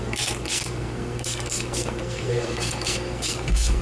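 Small Lindy's mica spray bottle pumped in a series of short spritzes, each a brief hiss, misting ink onto a paper envelope. A low thump near the end.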